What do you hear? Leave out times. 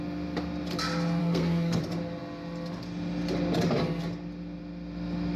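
Vertical hydraulic briquetting press running: a steady hum from its hydraulic power unit.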